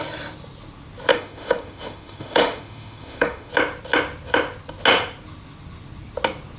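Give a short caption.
Kitchen knife slicing shallots on a wooden cutting board.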